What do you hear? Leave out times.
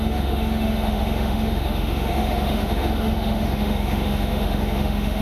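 Massey Ferguson 1020 compact tractor's diesel engine running steadily, heard close up from the tractor, with small shifts in pitch as it drives and works the front loader through snow.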